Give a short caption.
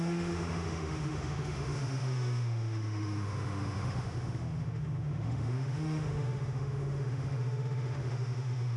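Snowmobile engine running under the rider, revving up and easing off so its pitch rises and falls several times as it moves slowly along a slushy road shoulder.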